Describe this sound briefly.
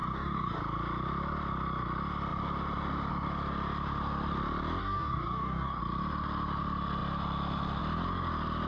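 Dirt bike engine running steadily while riding a trail.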